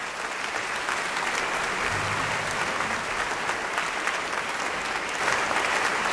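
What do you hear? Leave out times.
The orchestra's last chord dies away into a brief hush.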